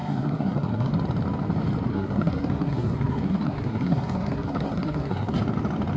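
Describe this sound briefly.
Wooden fishing boats' engines running steadily, a continuous low drone.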